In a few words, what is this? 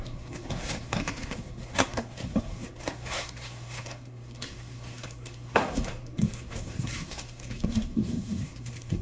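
plastic wrapper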